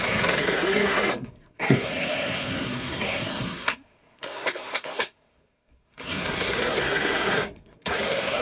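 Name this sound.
cordless drill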